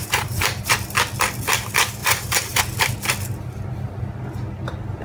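Pepper grinder being twisted, its burrs clicking about four times a second as it cracks pepper. The clicking stops about three and a half seconds in.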